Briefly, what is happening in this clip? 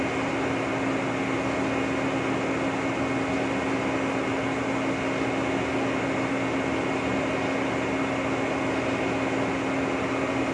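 Lucas model 41 horizontal boring mill running with a steady, unchanging mechanical hum.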